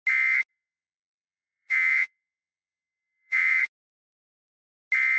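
Audio alert tone of a severe-weather warning web page: four short, identical buzzy beeps at an even pace, about a second and a half apart, announcing a new severe thunderstorm warning.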